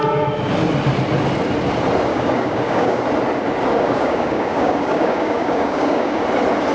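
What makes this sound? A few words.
train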